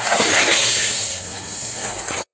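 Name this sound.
ocean waves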